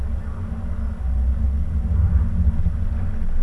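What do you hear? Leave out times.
A car driving on snow-covered roads: a steady low rumble of engine, tyres and road noise.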